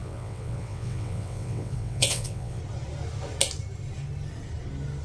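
Two sharp snips of hand wire-cutting pliers biting through electrical wire or its insulation, about a second and a half apart.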